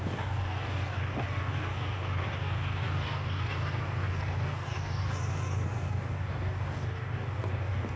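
Wind rumbling steadily on the camera's built-in microphone in an open meadow. A bird gives a short high trill about four and a half seconds in.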